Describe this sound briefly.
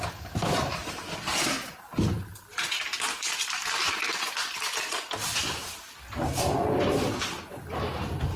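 Kitchen handling sounds.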